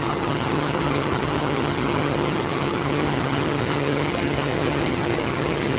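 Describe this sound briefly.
Shallow mountain stream rushing steadily over rocks in white-water rapids.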